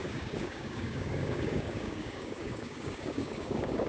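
Strong storm wind buffeting the microphone in uneven gusts, over the steady hiss of heavy rain on a wet road.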